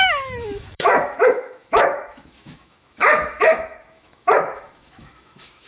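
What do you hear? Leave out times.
German Shepherd puppy barking in short groups of two or three barks with pauses between.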